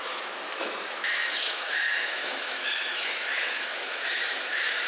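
Grooming shears snipping through a poodle's coat in many quick repeated cuts, with short high squeaks among them.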